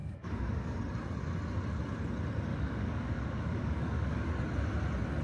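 Steady city street traffic: cars and a truck driving past with a low engine rumble.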